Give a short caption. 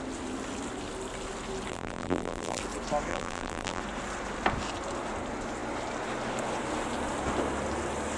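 Long-handled wash brush scrubbing the wet, soapy painted cab of a truck, with a few sharp knocks along the way.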